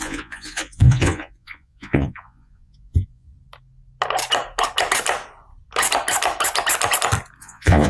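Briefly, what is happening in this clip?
Scattered clicks and taps of small tools and parts being handled on a workbench.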